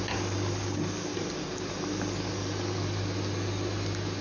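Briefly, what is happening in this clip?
Thick stew sauce bubbling as it simmers in a stainless steel pot, over a steady low hum.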